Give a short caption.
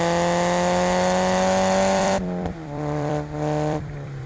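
1996 Mazda Miata's 1.8-litre four-cylinder engine and exhaust pulling hard. The revs climb and drop back sharply several times.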